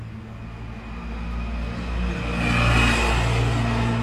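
A motor vehicle passing close by: its sound swells to its loudest about three seconds in, with a brief whine at the peak, then begins to ease off, over a steady low hum.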